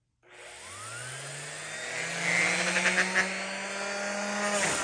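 Porter-Cable random orbital sander switched on and spinning up, its pitch rising for about a second and a half and then holding at full speed. The pad is free-spinning at high RPM because the clutch belt that should limit it is missing. Scraping on the wood comes in about two and a half seconds in, with a brief knock near the end.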